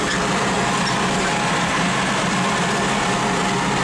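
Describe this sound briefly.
Farm tractor engine running steadily, heard from inside the cab.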